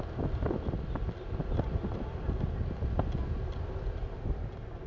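Wind buffeting the microphone of a Honda motorcycle cruising steadily at about 46 km/h, in irregular gusts over a low rumble, with the engine's faint steady hum underneath.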